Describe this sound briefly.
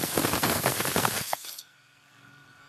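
Handheld plasma cutter cutting through sheet steel.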